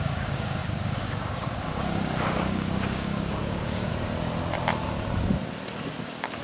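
Low, steady rumble of an engine running, which cuts off abruptly about three-quarters of the way through, with a few sharp clicks near the end.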